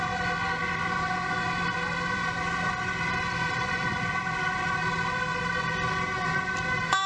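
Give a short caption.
Sirens of several Dutch police and fire vehicles sounding over each other as an emergency convoy drives by on an urgent run, with the vehicles' engines passing.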